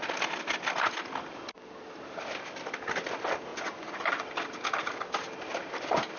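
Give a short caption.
Hands handling foam model-airplane parts, servo wiring and plastic parts bags on a table: irregular clicks, taps and rustling, with a few sharper knocks.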